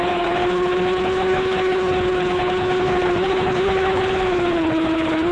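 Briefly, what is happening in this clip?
Motor and propeller of a small radio-controlled aircraft, heard close from its onboard camera: a loud, steady whine with even overtones.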